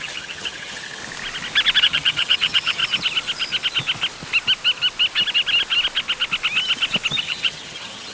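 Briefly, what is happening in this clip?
Harriers giving their rapid alarm chatter in an aerial fight.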